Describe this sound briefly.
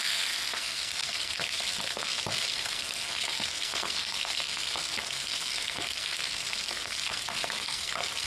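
Fresh wet anchovies frying in hot cooking oil.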